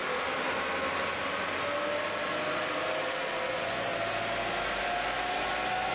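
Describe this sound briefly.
2007 Holden Colorado turbo-diesel engine pulling under load on a chassis dyno. Its pitch climbs slowly and steadily through the run.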